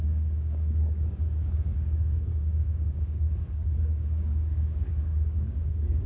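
Steady low engine rumble of a tour boat under way, with an even hiss of wind and water over it.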